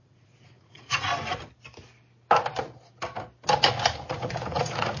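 Hands handling card and tools on a craft worktable: rustling and clicking that start about a second in, with a sharp loud knock around the middle, and turn into steady close clicking and rustling for the last couple of seconds.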